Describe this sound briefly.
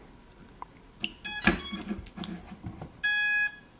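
Small FPV quadcopter's ESCs sounding their power-up tones through the brushless motors as the LiPo is connected through a smoke tester.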